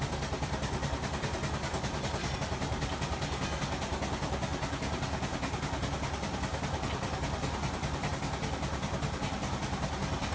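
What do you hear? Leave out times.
Wallis & Steevens steam traction engine working uphill on the road: a steady, dense mechanical clatter over a heavy low rumble.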